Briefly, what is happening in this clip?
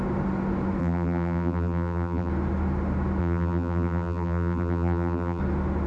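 Cabin noise of a Boeing 737 airliner in flight: the steady drone of engines and airflow, with a constant mid-low hum.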